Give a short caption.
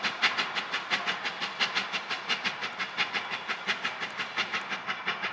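K-36 class 2-8-2 narrow-gauge steam locomotive No. 486 pulling out with its train, its exhaust chuffing in an even rhythm with steam hiss, growing louder as it approaches.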